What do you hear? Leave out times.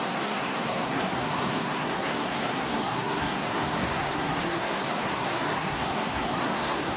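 High-pressure water gushing from a sheared fire hydrant, a steady rushing hiss.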